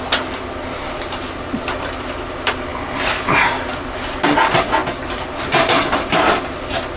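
Plastic clicks and knocks of the old power supply's cable connectors being unplugged and its wires pulled about inside a desktop PC case, a few scattered clicks at first and a quick run of sharper ones about four to six and a half seconds in.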